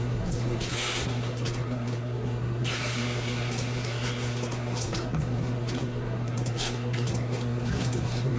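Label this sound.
hum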